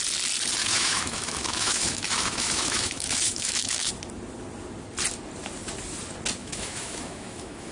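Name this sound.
plastic bag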